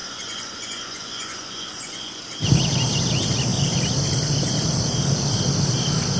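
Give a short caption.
Insect chorus.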